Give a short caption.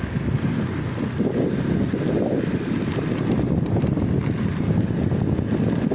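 Wind buffeting the microphone of a phone carried on a moving vehicle, with the vehicle's engine and road noise running underneath.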